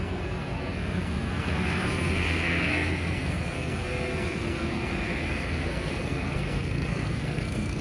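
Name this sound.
road traffic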